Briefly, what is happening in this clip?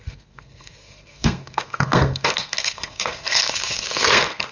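Plastic blister pack being torn open from its cardboard backing: irregular crinkling of the thin plastic and tearing of the card.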